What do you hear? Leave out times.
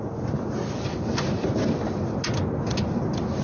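A few sharp clicks and knocks.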